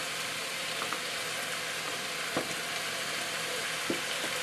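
Chicken thighs and diced onion, celery and carrot sizzling in ghee in a stock pot, a steady frying hiss. A few sharp knocks break in, the loudest about two and a half and four seconds in.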